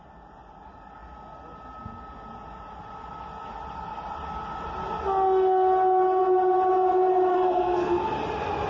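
Passenger express train approaching at speed and running through without stopping: a steadily rising rumble of wheels on rails, then the locomotive's horn sounds loudly for about three seconds from just past the middle, its pitch dropping slightly as it passes. After the horn, the clatter of ICF coaches rushing by.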